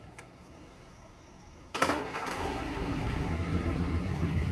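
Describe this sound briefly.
1949 Ford's engine being started.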